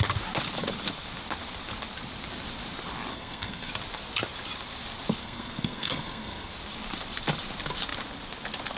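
Split wooden kindling sticks being laid into a fire pit: scattered light wooden clicks and knocks as the sticks are set down against one another, with louder knocks just after the start and about five and a half seconds in.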